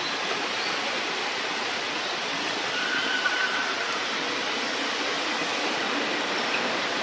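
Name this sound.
ambient noise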